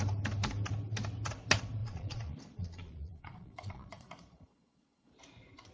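Typing on a computer keyboard: quick, irregular key clicks, several a second, thinning out and stopping about four and a half seconds in, with one more faint click near the end. A low hum runs underneath for the first couple of seconds.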